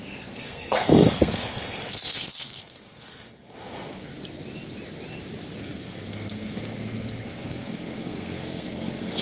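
A snagged blue tilapia is landed by hand: two short bursts of splashing and handling noise, the second brighter and hissier, then a faint steady low hum in the second half.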